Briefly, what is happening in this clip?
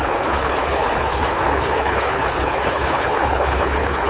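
Steady running noise of a moving train heard from inside the carriage: an even hiss over a low, wavering drone, with a few faint light ticks.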